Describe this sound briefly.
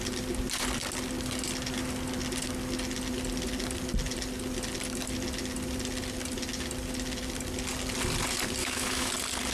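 The small battery-powered motor of a rotating butterfly cat toy, whirring with a steady hum.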